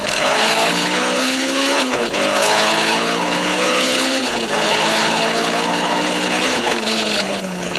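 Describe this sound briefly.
K20-swapped Honda Civic EG's 2.0-litre four-cylinder engine heard from inside the cabin at racing speed.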